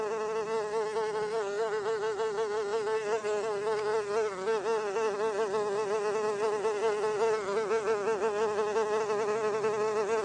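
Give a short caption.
Housefly buzzing in flight.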